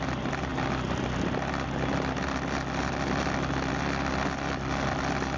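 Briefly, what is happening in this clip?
Kawasaki KLX125's single-cylinder four-stroke engine running steadily as the trail bike climbs.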